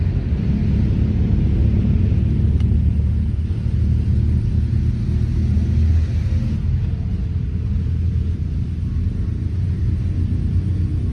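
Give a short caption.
A loud, steady low rumble.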